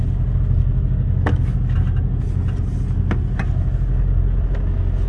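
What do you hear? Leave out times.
Semi truck's diesel engine idling with a steady low hum. Over it come light rustles and knocks of things being handled in the cab.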